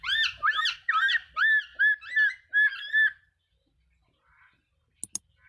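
Black-capped lory calling: a fast run of about eight shrill, repeated notes, each rising then falling, which stops a little over three seconds in. Two sharp clicks come near the end.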